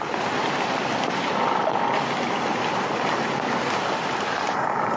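Steady rain falling on wet ground and leaves, with a sharper single drop hit every second or so.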